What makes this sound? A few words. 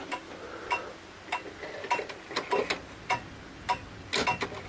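wall clock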